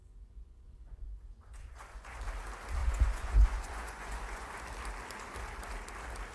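Audience applause that starts about two seconds in and runs on evenly, with a single low thump about three and a half seconds in.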